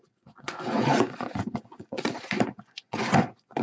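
Knife blade slicing the packing tape and cardboard of a shipping case, heard as several rough scraping strokes, with one sharp knock on the box a little past three seconds in.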